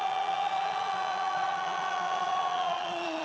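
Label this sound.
commentator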